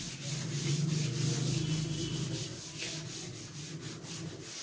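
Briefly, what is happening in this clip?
Chalkboard being wiped clean with a hand-held duster.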